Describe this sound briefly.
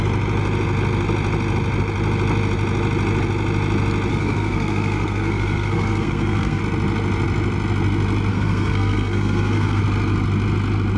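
Komatsu PC75UU mini excavator's diesel engine running steadily under working load as the machine digs, a constant low engine hum.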